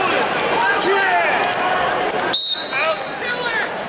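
Many spectators' voices shouting and talking at once, with a referee's whistle blown once, a short steady shrill tone about two and a half seconds in, stopping the wrestling.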